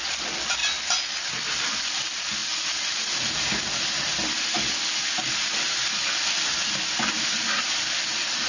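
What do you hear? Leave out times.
Onion slices frying in hot oil in a pan over a wood fire.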